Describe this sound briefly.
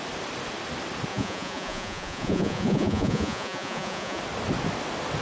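Typhoon rain pouring steadily in strong wind, a dense even hiss.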